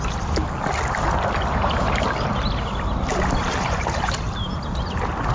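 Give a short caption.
Water lapping and trickling against the hull of an inflatable kayak as it glides along calm water, a steady wash with small scattered ticks and splashes.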